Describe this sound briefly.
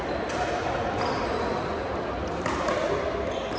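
Pickleball play on a hardwood gym court.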